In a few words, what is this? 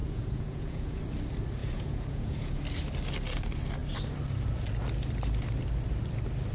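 outdoor ambience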